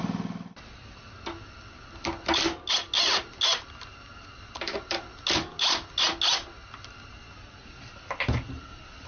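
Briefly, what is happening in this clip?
Hands removing the plastic air cleaner cover from a Honda GX240 engine: scattered clicks, taps and plastic rattles.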